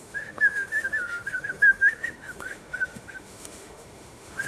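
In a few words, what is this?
whistling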